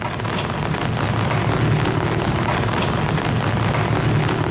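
Typhoon storm sound from a film's soundtrack: heavy rain and wind, a steady rushing hiss full of sharp drop-like ticks over a low rumble, swelling up in the first second.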